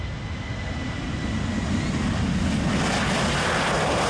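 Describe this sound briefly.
Boeing 737-700's CFM56-7B turbofan engines at takeoff power as the jet departs.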